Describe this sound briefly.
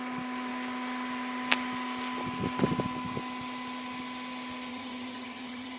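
Car driving over a paving-block road, heard inside the cabin as a loud, steady rumble of tyres and engine.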